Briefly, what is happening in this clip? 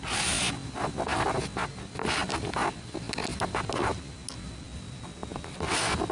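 Irregular rubbing and scraping against carpet, with a few sharp clicks, close to the microphone: handling noise of a phone and hands brushing over the carpet.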